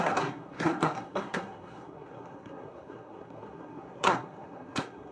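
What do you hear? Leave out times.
A frying pan and spatula clattering on a gas hob.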